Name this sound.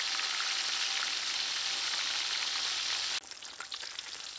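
frying fish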